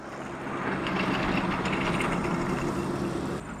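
A road vehicle driving past, its engine and tyre noise swelling over about the first second and then holding steady until it cuts off just before the end.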